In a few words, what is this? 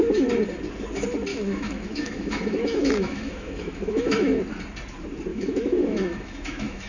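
pigeon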